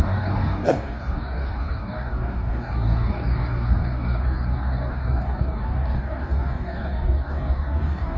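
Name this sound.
truck engine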